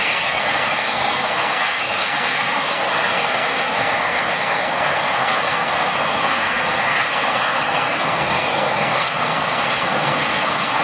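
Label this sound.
jet engine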